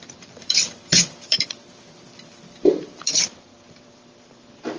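Blue colored pencil and hand brushing and scratching on sketchpad paper: about six short scratchy swishes, one with a light knock a little over a second in.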